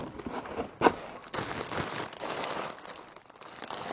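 Clear plastic bag crinkling as it is handled and pulled up out of a cardboard box, with irregular sharp crackles, the loudest about a second in.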